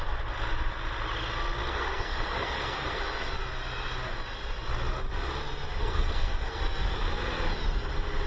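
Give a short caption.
Kubota M6040SU tractor's diesel engine running hard while pulling a disc plough through dry soil, its note wavering up and down under the changing load.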